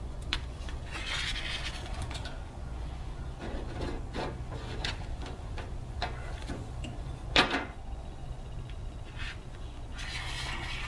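Handling sounds as insulated wire is fed through a plastic lid ring: scattered small clicks and scraping rustles, with one sharper click about seven and a half seconds in.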